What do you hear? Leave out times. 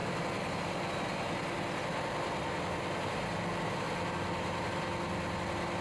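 Scania truck's diesel engine running steadily under way, with road noise.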